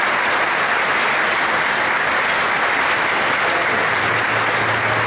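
A crowd applauding, a steady, dense clapping that follows the end of a speech.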